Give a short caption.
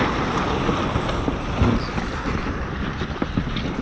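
Wind buffeting the onboard microphone over the rush of water along the hulls of a Tornado catamaran sailing at speed, a steady noisy rumble.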